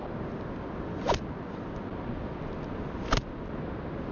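A long strand of bull kelp swung like a whip, giving two sharp snaps about two seconds apart over a steady background hiss.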